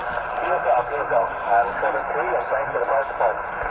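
Amateur HF transceiver speaker receiving a weak voice on single sideband, the words faint under steady band static and thin and tinny, with nothing above a narrow voice band.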